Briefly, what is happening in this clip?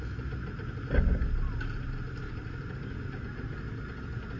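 Suzuki V-Strom 1000's V-twin engine running at low speed, with a few sharp clicks along the way.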